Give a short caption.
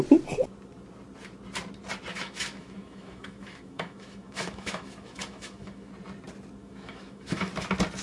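A metal spatula clinking and scraping on a metal baking sheet as cookies are lifted onto a wire cooling rack, in scattered clicks and scrapes over a steady low hum.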